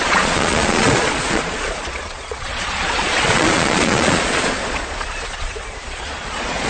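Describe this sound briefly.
Ocean surf.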